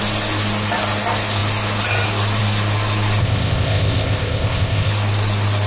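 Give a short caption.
Water running from a kitchen tap into the sink, a steady hiss, with a few knocks and clinks of things handled in the sink. A steady low hum underneath.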